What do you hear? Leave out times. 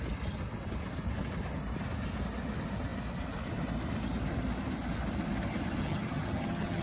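Case IH 2388 Axial Flow combine harvester running under load while harvesting barley, its six-cylinder turbocharged Cummins engine and threshing drives making a steady, loud mechanical drone.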